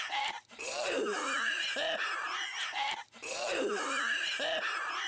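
A man's exaggerated, gurgling smoker's cough: hoarse hacking mixed with rising and falling throaty groans. The same stretch repeats about every two and a half seconds, with a brief break between repeats.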